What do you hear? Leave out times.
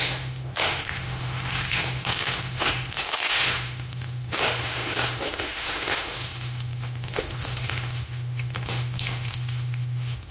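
Purple glitter slime mixed with foam beads being squeezed and kneaded by hand: wet squishing with irregular sharp pops and crackles from trapped air.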